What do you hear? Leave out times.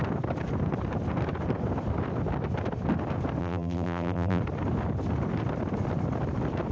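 Steady, loud wind rushing and buffeting over a phone's microphone as it is carried along in a moving vehicle, with low road rumble underneath.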